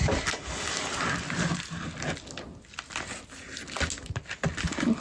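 Light rustling and crinkling of a mailer and a rigid plastic card holder being handled, with a few small clicks and taps.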